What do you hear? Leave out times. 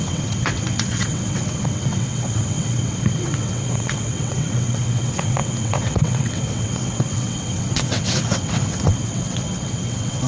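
Night insects chirping in a steady, continuous high trill.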